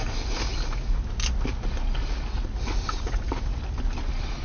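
A man chewing a bite of a sauce-covered chicken nugget close to the microphone: scattered soft wet mouth smacks and clicks, a sharper click about one and a half seconds in, over a low steady hum inside a car.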